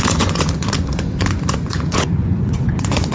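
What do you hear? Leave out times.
Plastic packaging and paper leaflets crinkling and rustling as items are handled and unwrapped.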